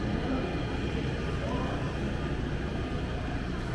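A steady low rumble with indistinct voices mixed in.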